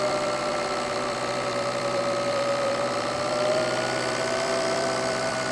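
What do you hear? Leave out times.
Recorded turbocharged engine running steadily with an annoying turbo whine on top. The whine is one strong pitched tone with a fainter, higher tone above it, both drifting slightly down and back up in pitch over the engine's noise. This whining is the sound-quality fault being investigated.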